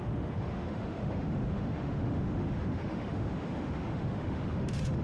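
Loud, steady roar of ocean surf breaking on a beach, mixed with wind rumbling on the microphone. Near the end come two short bursts of hiss.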